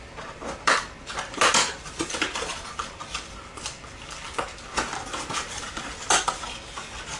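A cardboard trading-card blaster box being handled and opened by hand: sharp knocks and taps of the box, with lighter rustles and clicks between. The loudest knocks come about a second in, twice close together shortly after, and once more near the end.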